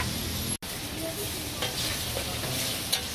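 Tofu pieces sizzling on a hot flat-top griddle while metal spatulas scrape and clink against the plate as they flip and gather them. The sound cuts out for an instant about half a second in.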